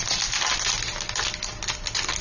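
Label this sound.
packet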